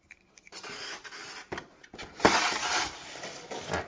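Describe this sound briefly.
A cardboard toy box being handled and moved about: rustling, scraping noise in two stretches.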